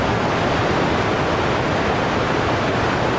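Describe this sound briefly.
Steady rushing of a fast mountain river running white over rocks, an even, unbroken water noise.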